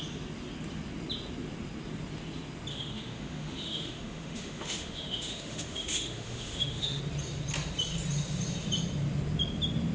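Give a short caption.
Chicken chicks peeping in short, high chirps repeated on and off throughout, over a steady low background rumble.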